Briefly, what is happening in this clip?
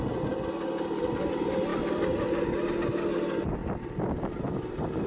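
Simulated engine sound from an RC crawler's onboard Sense Innovations ESS ONE+ sound module, running steadily, with wind buffeting the microphone.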